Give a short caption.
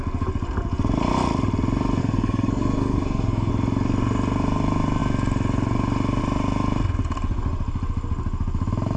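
Motorcycle engine running steadily while riding, a continuous low drone, with a few brief high-pitched tones over it.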